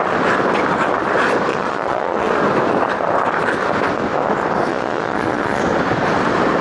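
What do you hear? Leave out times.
Ice hockey skating on rink ice heard from a moving camera: a steady rushing scrape of skate blades, with a few sharp clacks.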